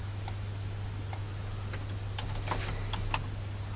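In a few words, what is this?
computer mouse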